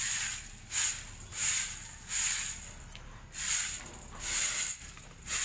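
Broom sweeping scattered dried corn kernels across a concrete floor: about seven swishing strokes, a little over one a second.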